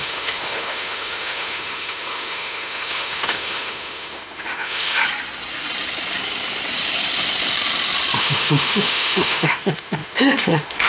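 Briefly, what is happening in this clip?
HO-scale slot car running laps on a plastic track.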